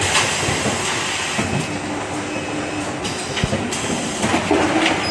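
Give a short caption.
Automatic carton case packing line running: a steady mechanical hum and hiss, broken by scattered clacks and knocks from the conveyors and carton-handling mechanisms.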